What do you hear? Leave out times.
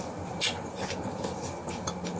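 Close eating sounds: scattered small clicks and smacks of chewing and of fingers picking food off a plate.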